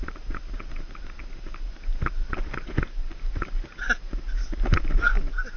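Footsteps scuffing and crunching on loose gravel and stones in an irregular run, with a sharper knock about four and a half seconds in, over a steady low wind rumble on the microphone.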